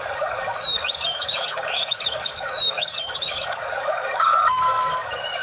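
Recorded birdsong playing from a singing motion bird clock's built-in speaker: repeated short chirps and quick rising and falling whistles over a steady noisy background.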